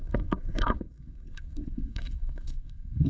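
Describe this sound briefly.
Underwater water noise picked up by the camera.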